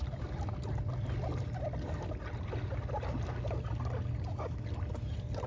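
Outdoor shoreline ambience: a steady low wind rumble on the microphone, with faint trickling and lapping of shallow water and small scattered clicks.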